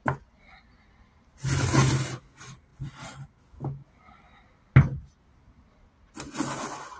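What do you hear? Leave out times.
Empty cardboard tape roll cores being handled: several short scraping rubs as one core slides against another, and two sharp knocks as a core is set down on the wooden board.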